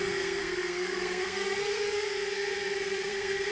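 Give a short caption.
Electric motors and propellers of an RMRC Mudskipper 250 FPV quadcopter whining steadily in flight, recorded close up by its onboard camera. The pitch dips and rises slightly as the throttle changes.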